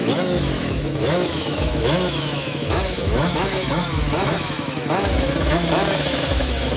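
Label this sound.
motorcycle engine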